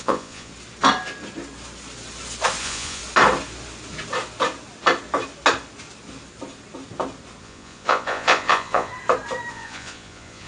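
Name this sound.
frying eggs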